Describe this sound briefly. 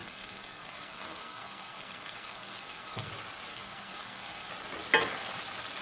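Tomato and pepper mixture frying in a stainless steel pan with a steady faint hiss.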